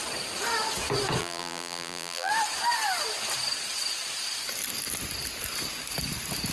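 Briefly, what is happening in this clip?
Crickets or other insects chirping steadily in a high, even trill.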